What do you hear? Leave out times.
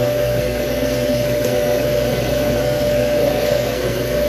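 Steady machine hum holding one constant mid-pitched tone, with a few short faint clicks as a knife works meat off beef rib bones.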